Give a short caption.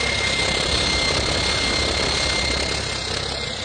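1992 Cummins N14 mechanical inline-six diesel engine running at a steady idle, with a constant high-pitched whine over it.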